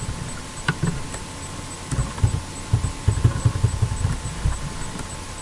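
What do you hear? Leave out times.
Irregular low thumps over a steady electrical hum.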